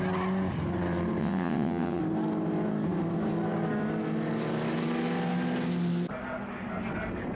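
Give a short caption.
Several folk-race cars' engines running hard as a pack races past, with tyres skidding on the loose surface.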